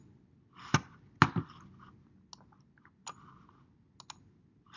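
Computer mouse clicks: a string of sharp, irregular clicks, the two loudest about a second in and half a second later, with faint brief murmurs between them.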